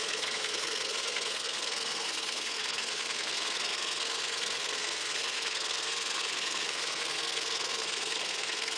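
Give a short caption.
Toyota 2NZ-FE 1.3-litre VVT-i four-cylinder petrol engine of a 2001 Yaris/Echo, warmed up and idling, heard close up from the engine bay.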